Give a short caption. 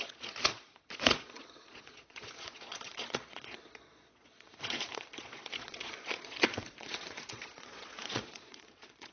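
Packaging being handled: a plastic package and a shipping mailer crinkling and rustling, with tearing as the mailer is slit open with a small safety cutter, and a few sharp knocks along the way.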